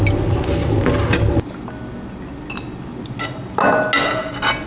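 A frying pan and spatula knock against a ceramic bowl as food is scraped in: one sharp, ringing clink about four seconds in, then a few lighter knocks. Before this there is a steady low hum for the first second and a half, which cuts off.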